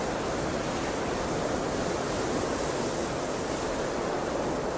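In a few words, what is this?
wind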